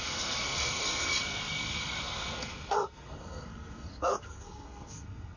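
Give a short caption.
A small battery-powered motor in a handheld cordless tool runs with a steady whine and hiss.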